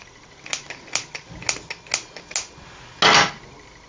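Scissors snipping several times in quick succession, cutting small pieces off a strip of fluffy fabric. A single louder knock follows a little after three seconds in.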